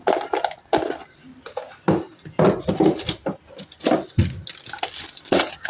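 Irregular short rustles, crinkles and knocks of kitchen items being handled while spices are readied, in a string of separate sounds that stop about five and a half seconds in.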